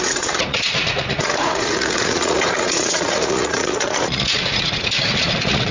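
Two Beyblade Burst spinning tops, one of them Right Artemis Infinite, spinning and scraping on the plastic stadium floor, with rapid clicks and clinks as they knock into each other.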